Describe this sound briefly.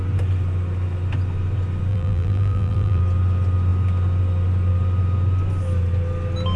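Tractor engine running steadily while pulling a disk, heard from inside the cab: a constant low drone with a steady whine above it.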